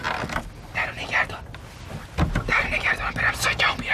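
A run of irregular creaks and small knocks, loudest in the second half, with a dull thump about two and a half seconds in, from people moving and handling something at a wooden doorway.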